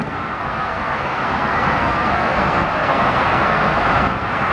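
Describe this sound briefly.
Boeing 777-200 airliner's GE90 jet engines on final approach: a steady jet roar that grows gradually louder as the aircraft nears.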